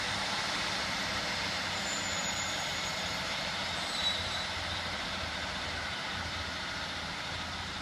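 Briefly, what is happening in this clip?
Sprinter-type diesel multiple unit's underfloor diesel engine powering up as the train pulls away from the platform, a steady low drone over a rushing mechanical noise.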